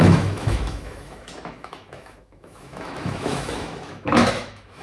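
A large, heavy cardboard Lego set box is tipped over and laid flat on a table, landing with a thump just after the start, followed by cardboard scraping and rubbing. A second knock comes a little past four seconds in as the box is handled.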